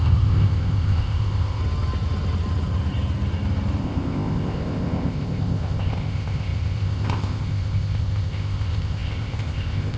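Steady low rumble of wind and road noise on a camera riding down a city street, with a brief sharp knock about seven seconds in.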